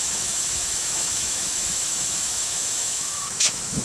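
Lawn sprinklers running: a steady high hiss of spraying water. A few short sharp clicks come near the end.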